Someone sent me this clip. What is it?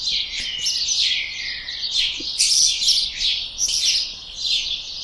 The third field-recording of sparrows with the Zoom H5. Post-processed with Audacity.
chirping, sparrows, bird, birds, forest, spring, tweet, birdsong, sparrow, chirp, nature, field-recording